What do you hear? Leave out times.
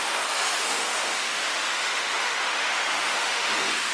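Wind-driven surf on a large freshwater lake, breaking on a sandy beach in a 16-knot wind.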